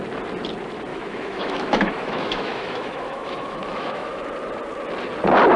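War-film battle soundtrack: a steady background rumble with a single sharp crack about one and a half seconds in, then a sudden loud burst of gunfire near the end.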